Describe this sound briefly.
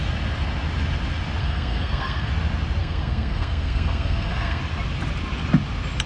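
Steady low background rumble.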